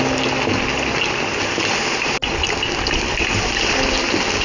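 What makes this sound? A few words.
frying food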